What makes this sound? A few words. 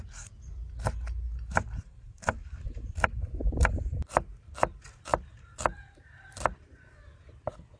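knife chopping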